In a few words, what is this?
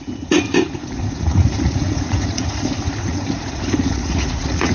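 cooking pot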